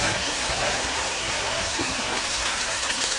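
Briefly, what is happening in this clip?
Steady light rain falling, with scattered drops ticking.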